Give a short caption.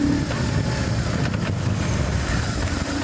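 BMW GS motorcycle engine running while riding.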